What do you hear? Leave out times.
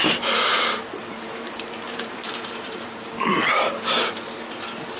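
A man's heavy, forceful breaths, puffed out in time with the reps of a kneeling cable curl.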